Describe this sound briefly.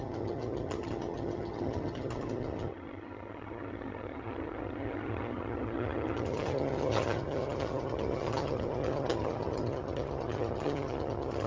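Rhaetian Railway electric train running along the Bernina line, heard from the front: a steady rumble of wheels on rails with repeated clicks from the track.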